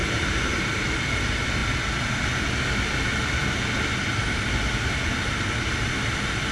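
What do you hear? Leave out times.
Air Tractor 502's Pratt & Whitney PT6A turboprop engine and propeller running steadily in flight, heard from inside the cockpit.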